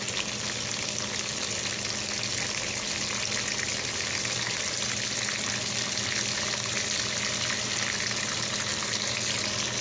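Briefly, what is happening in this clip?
KitchenAid top-load washing machine filling: water runs into the tub with a steady hiss as the level rises over the clothes.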